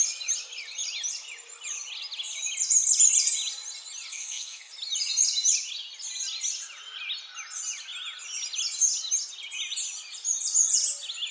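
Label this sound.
birds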